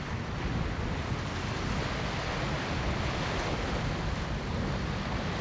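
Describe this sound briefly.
Steady sea waves washing on the shore, with wind blowing across the microphone.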